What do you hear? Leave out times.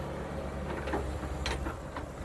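Caterpillar 312B excavator's diesel engine running steadily under load as the machine digs and loads soil.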